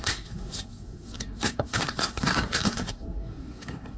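A deck of tarot cards being shuffled by hand, the cards flicking and clicking against each other in short runs at the start and again around the middle, going quiet about three seconds in.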